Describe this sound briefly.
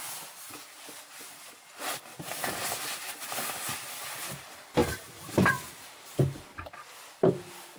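Small items being handled at a wooden counter: scattered clicks and light knocks.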